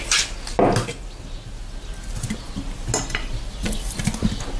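Clinks and knocks of a metal pan as potatoes are tipped from it into a whole lamb carcass, with soft handling of the meat between. A few sharp clatters, the loudest about a second in and two more near three and four seconds.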